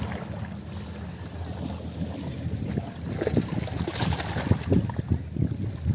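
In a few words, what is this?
wind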